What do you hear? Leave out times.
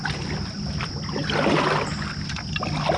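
Kayak paddle dipping and pulling through calm water: scattered splashes and drips from the blade.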